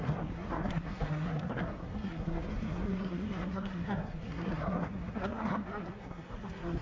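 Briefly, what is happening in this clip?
Mountain bike riding down a dirt singletrack: constant wind rush on the microphone over tyre noise, with frequent knocks and rattles from the bike over the rough trail.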